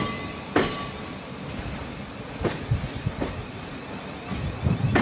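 Thameslink Class 700 electric multiple unit rolling slowly past, its wheels knocking over the track joints in pairs of clacks about every two and a half seconds over a steady rumble.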